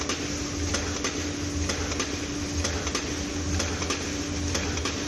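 Machinery running steadily: a low pulsing hum under a steady tone, with sharp clicks at about three a second.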